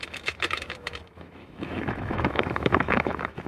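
Dry cat biscuits clicking and crackling: a rapid scatter of small clicks as more kibble is shaken from the bag onto a plate, getting denser and more hissy about halfway through.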